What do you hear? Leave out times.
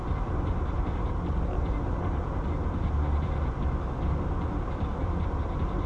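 Steady road noise inside a car cruising at highway speed: a constant low rumble of tyres and engine.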